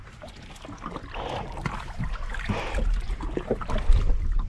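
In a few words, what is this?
boat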